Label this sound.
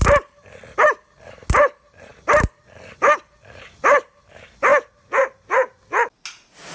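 dog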